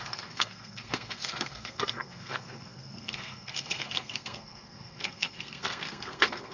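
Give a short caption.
Hands pressing and sliding wet window-tint film against a truck's side-window glass, heard from inside the cab: irregular rubbing and tapping.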